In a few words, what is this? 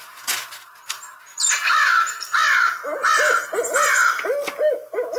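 owl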